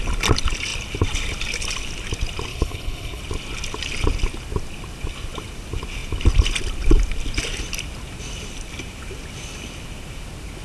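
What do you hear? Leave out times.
Water sloshing and bubbling around a camera held underwater in rough surf, with several sudden loud noises.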